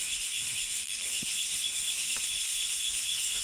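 A steady high-pitched buzz with a fine rapid pulsing, starting abruptly. Two light clicks come close together near the end.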